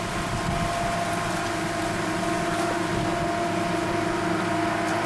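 Steady engine drone with several held tones over a low hum, getting slightly louder near the end.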